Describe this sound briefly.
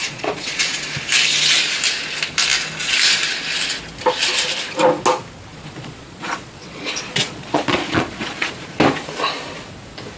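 A plastic laptop case being handled and turned over on a hard tabletop.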